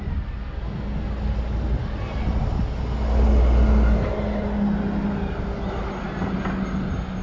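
A motor vehicle's engine running as it passes in traffic, a steady low drone that swells to its loudest about three to four seconds in and then fades.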